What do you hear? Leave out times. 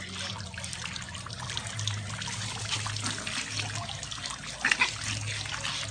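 Brussels Griffon puppies play-fighting on grass: scuffling and a couple of brief small-dog cries, over a steady trickling, crackling background.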